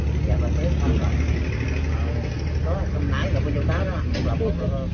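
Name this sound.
engine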